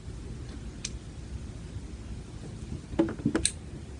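A few faint clicks as a Dremel quick-connect attachment is tightened down by hand, over a low room rumble. The clicks are sharper and closer together near the end.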